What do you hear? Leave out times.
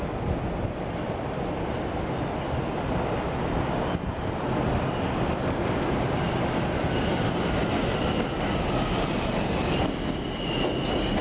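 Bombardier R142 subway train pulling into an elevated station: a steady rumble and clatter of wheels on rail as it runs in along the platform.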